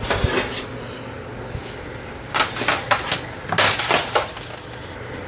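Foil-lined metal baking sheet pulled from the oven rack and set down on the stovetop: a few light clicks near the start, then a cluster of sharper clanks and knocks, loudest about four seconds in.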